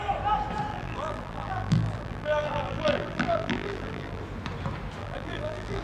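Football being kicked on a grass pitch, with one sharp kick about one and a half seconds in and a few lighter knocks a second later, among players' shouts.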